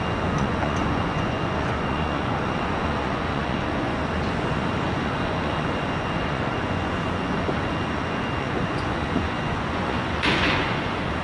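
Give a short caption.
Steady roar of a twin-engine widebody jet airliner's engines as it climbs away after takeoff.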